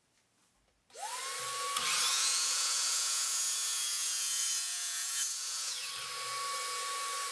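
Miter saw motor spins up about a second in, then its blade cuts through a luxury vinyl plank for about three seconds. The saw runs free for a moment, and near the end its whine falls as the motor winds down.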